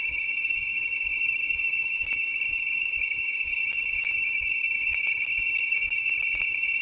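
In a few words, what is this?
insects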